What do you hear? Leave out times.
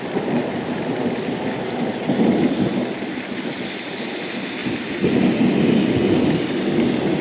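Heavy rain falling steadily.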